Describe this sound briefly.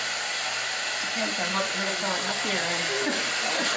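An electric blower, a fan or hair-dryer type motor with its airflow, running steadily as a constant hiss.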